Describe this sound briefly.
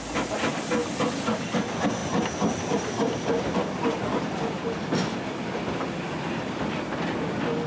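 Industrial saddle-tank steam locomotive starting away with its train.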